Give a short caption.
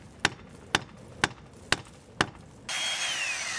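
Rotary hammer drill boring into a cinder-block wall.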